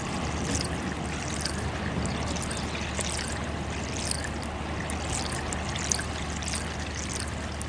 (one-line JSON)
{"title": "Niaqornat, Grønland - Melt water", "date": "2013-06-21 14:00:00", "description": "The trickle of melt water in the pipe, leading to the fresh water supply of the village. Recorded with a Zoom Q3HD with Dead Kitten wind shield.", "latitude": "70.79", "longitude": "-53.66", "altitude": "18", "timezone": "America/Godthab"}